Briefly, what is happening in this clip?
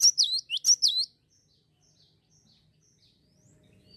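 Cinereous tit (gelatik wingko) singing.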